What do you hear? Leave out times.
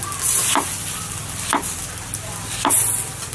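Kitchen knife slicing tomatoes on a wooden chopping board, the blade knocking on the wood with each cut.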